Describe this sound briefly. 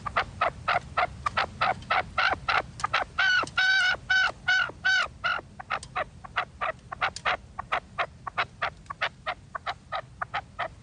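Red-legged partridge calling.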